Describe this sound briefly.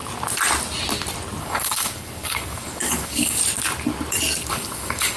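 Cutlery clinking and scraping against a dish in irregular sharp clicks, a few of them loud, with chewing close to the microphone.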